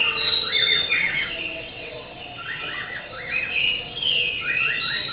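A bird singing a repeated phrase of three or four quick chirps that rise and fall, with higher clear whistled notes, heard three times about two seconds apart.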